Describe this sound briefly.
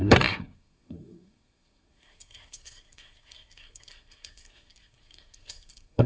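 Close-up workbench handling of small metal parts and a small bench vise.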